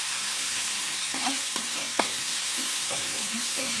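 Ground spice paste sizzling in hot oil in a metal wok while a spatula stirs it. The spatula clicks and scrapes against the pan a few times, most sharply about halfway through.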